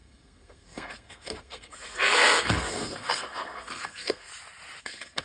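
A picture book being closed and turned over in the hands: a rustling swish of the pages and card cover about two seconds in, with light taps and clicks of the cover before and after it.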